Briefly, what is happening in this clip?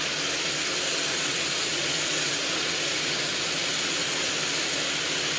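Farm tractor engine running steadily under load while tilling with a rear rotary tiller, a constant drone that grows gradually louder as the tractor approaches.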